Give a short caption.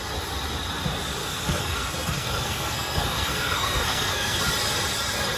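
A steam-hauled train of vintage coaches led by Southern Railway Q class 0-6-0 locomotive 30541 running slowly into the platform, with a steady clatter and rumble of wheels on rail as the coaches roll past.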